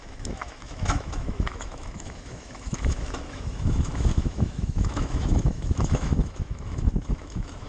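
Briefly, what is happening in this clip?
Mountain bike riding fast down a gravel and dirt trail: wind buffeting the helmet-camera microphone, tyres crunching over loose stones, and the bike rattling and knocking over rough ground.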